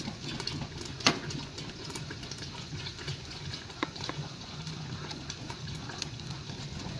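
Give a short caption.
Covered pot of stew cooking on a charcoal clay stove: a scatter of small crackles and clicks.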